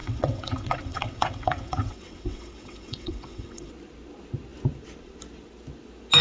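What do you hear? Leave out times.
Wire balloon whisk stirring flour into a thick yogurt batter in a glass bowl.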